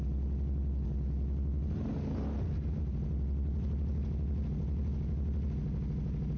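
Kawasaki Ninja sport bike engine running steadily at idle, loud and close, with a brief louder burst about one and a half seconds in. It is running after being put back together, to test whether it starts and runs.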